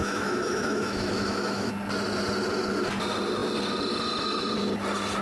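Wood lathe running with a steady hum while a hand-held turning chisel cuts the spinning wood, a continuous scraping hiss of shavings coming off. The cut lets up for a moment about one and a half seconds in and twice near the end.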